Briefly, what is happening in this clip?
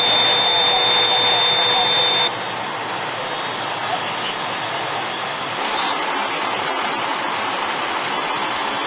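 Steady outdoor noise of running vehicle engines.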